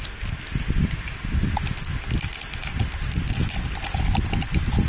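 Hands handling toy packaging close to the microphone: a crinkly wrapper or label crackling in scattered small clicks, over soft, irregular bumps and knocks.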